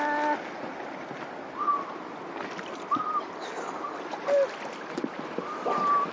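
Sumbisori: the short, high whistling exhalations that haenyeo (Korean women free divers) make as they surface and release a held breath, heard about three times over sea water lapping and splashing. The whistle is the sign that a diver has come up and is breathing safely.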